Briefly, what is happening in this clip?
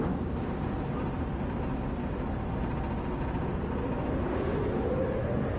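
Overhead bridge crane hoisting and travelling along its rails: electric motors whining over steady machine noise, with scattered clanks and knocks.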